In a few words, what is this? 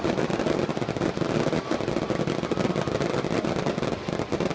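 fireworks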